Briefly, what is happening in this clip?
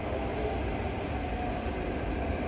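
Singapore MRT CT251 train heard from inside the carriage, running with a steady low rumble.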